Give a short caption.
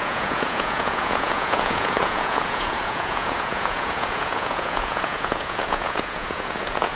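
Steady rain falling, a dense hiss of drops with many individual drops ticking close by.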